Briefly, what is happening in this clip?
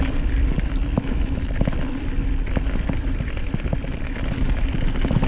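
Cannondale Habit 3 carbon mountain bike ridden fast down a dirt singletrack: tyres rolling over dirt and roots, with the bike clattering and rattling over the bumps and wind rumbling on the camera microphone.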